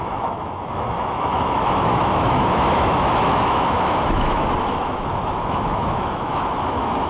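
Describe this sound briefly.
Collapse of the Arecibo Observatory radio telescope: its support cables snap and the suspended instrument platform crashes down into the dish.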